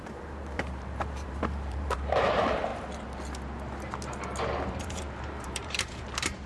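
Footsteps on pavement over a steady low rumble, with a louder rush of noise about two and a half seconds in. Near the end, clicks and rattles as a hand works the handle and lock of a metal-framed glass entry door.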